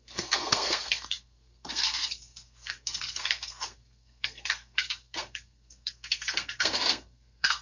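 Hot oil sizzling and crackling around urad dal fritters over high heat as a wire spider skimmer scoops them out, with irregular sharp crackles and several louder rushes of sizzling lasting about half a second to a second.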